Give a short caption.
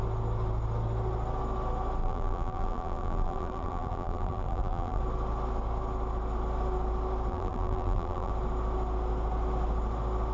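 MTZ-82 tractor's four-cylinder diesel engine running steadily under load, heard from inside the cab while pulling a disc harrow across the field.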